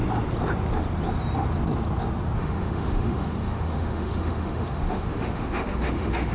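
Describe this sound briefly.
Two German Shepherds panting in quick, short breaths as they heel.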